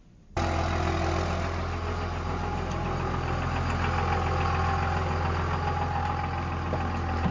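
Dodge Ram 2500's 24-valve Cummins inline-six turbo diesel idling steadily, cutting in suddenly just under a second in after a moment of quiet room tone. The truck runs at idle despite its failed fuel lift pump.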